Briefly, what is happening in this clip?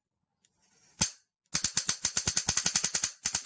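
Homemade high-voltage arc igniter sparking across its electrodes: rapid trains of sharp snaps in several bursts.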